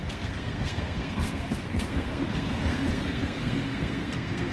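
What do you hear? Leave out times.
Passenger train carriages rolling past at close range.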